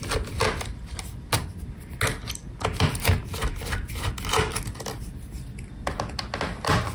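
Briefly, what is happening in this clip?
Precision screwdriver turning out the small screws of a Lenovo ThinkPad E14 Gen 2's hinge: faint, irregular clicks and ticks of the bit and screws on the metal hinge, with a few sharper clicks.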